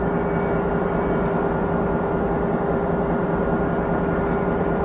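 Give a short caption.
Diesel locomotive engines running with a steady drone that holds the same pitch throughout.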